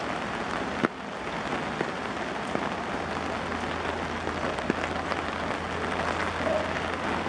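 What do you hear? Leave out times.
Heavy rain falling steadily on pavement and surrounding surfaces, an even hiss with scattered drip ticks.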